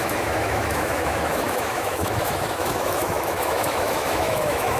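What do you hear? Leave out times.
Steady rushing splash of lake fountain jets spraying water up, with people's voices in the background.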